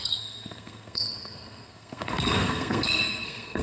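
Basketball being dribbled on a hardwood gym floor, with sneakers squeaking sharply several times as the players move. It gets busier and louder from about halfway through.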